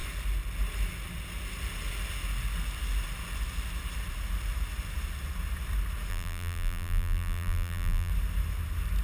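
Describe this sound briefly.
Wind buffeting the microphone on a moving cable car, heard as a steady low rumble that grows slowly louder.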